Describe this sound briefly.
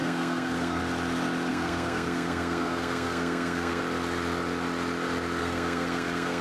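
Small speedboat's engine running at a steady speed, heard from on board.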